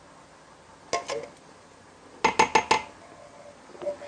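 A metal can tapped against the rim of a stainless-steel pressure-cooker inner pot to knock the last peas out: one knock about a second in, then a quick run of about five ringing metal clinks.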